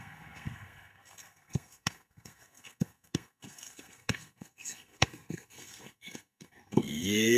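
Soccer ball being juggled on grass: a series of short, sharp taps as foot and knee strike the ball, about a dozen spread unevenly over several seconds. About seven seconds in, a loud, drawn-out vocal cry begins.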